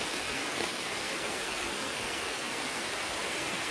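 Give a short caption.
Steady, even hiss of outdoor ambience in dense forest, with a few faint ticks.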